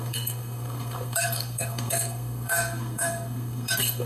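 Metal fork clinking against a bowl while picking up food: about eight short, irregularly spaced clinks, several with a brief ring.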